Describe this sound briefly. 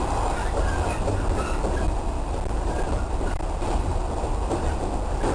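JR 113 series electric train running along the line, heard from inside the front car: a steady heavy rumble of the wheels on the rails.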